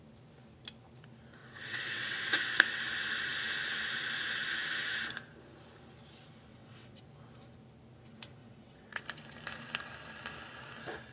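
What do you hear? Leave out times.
Smok GCT vape tank drawn on.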